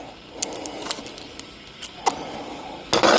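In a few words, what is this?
metal parts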